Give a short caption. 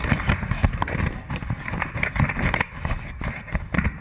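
Wind buffeting and rubbing on a wearable action camera's microphone as the camera is moved around.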